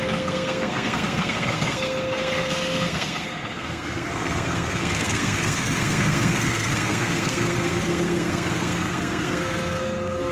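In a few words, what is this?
level crossing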